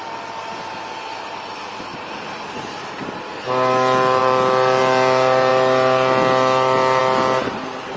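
A large ship's horn sounds one long, deep blast of about four seconds, starting about halfway through, over steady wind and harbour noise.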